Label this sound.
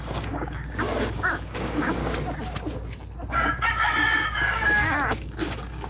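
rooster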